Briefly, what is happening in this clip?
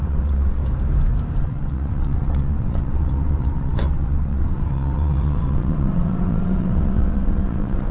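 Car being driven, heard from inside: steady road and engine rumble.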